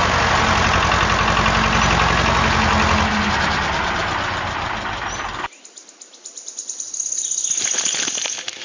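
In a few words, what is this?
tractor engine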